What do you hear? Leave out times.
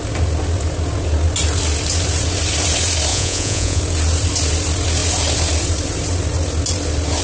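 Onion-tomato masala sizzling in a metal kadai over a steady low hum.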